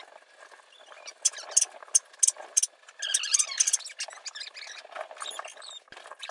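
Coloured pencil scratching on paper in short, quick strokes, with a longer run of scratching about three and a half seconds in.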